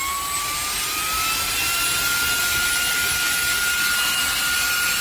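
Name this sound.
handheld vacuum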